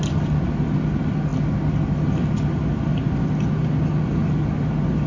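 A person eating cellophane noodles off chopsticks: a few short slurps, smacks and clicks, the first right at the start as the noodles are sucked in. Under it a steady low hum.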